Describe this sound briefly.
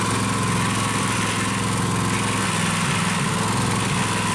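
Small engine of a portable cement mixer running steadily, turning the drum with wet concrete inside.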